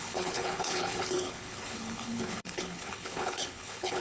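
A perforated metal spatula stirring sliced banana stem, onions and spices frying in oil in a metal kadai: a light sizzle with a few sharp scrapes and knocks of metal on the pan, the loudest about a second in and again near the end.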